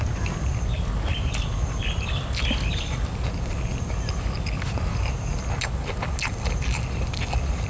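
A person chewing and eating close to the microphone: scattered clicks and smacks of the mouth, a couple of them louder about six seconds in, over a low steady hum.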